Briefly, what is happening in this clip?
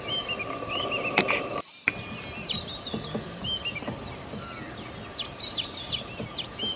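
Outdoor nature ambience: birds chirping and twittering in short repeated phrases over a steady high insect hum, with a few sharp clicks.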